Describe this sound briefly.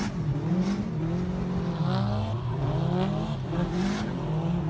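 Drift car engine heard from inside the cabin, revving up and down over and over through a drift run.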